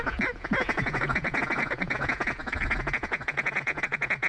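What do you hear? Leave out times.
Duck feeding chatter.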